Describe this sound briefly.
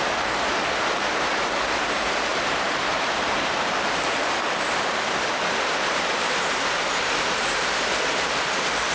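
Shallow river rushing over rocks: a steady, even sound of flowing water.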